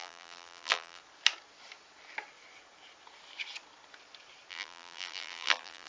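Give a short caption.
A square of origami paper being folded and creased by hand: irregular crisp crackles and rustles, with a few sharper snaps as folds are pressed.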